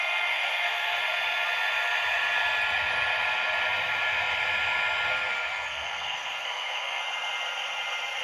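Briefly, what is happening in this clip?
Sound decoder of a PIKO model BR 247 Vectron diesel locomotive playing its diesel engine sound through the model's small loudspeaker while the locomotive runs: a steady, hissy drone with faint whining tones and no deep bass.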